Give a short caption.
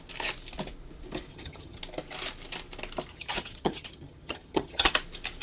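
Plastic wrapping crinkling and tearing as boxes and packs of trading cards are opened by hand, in irregular rustles with small clicks and taps.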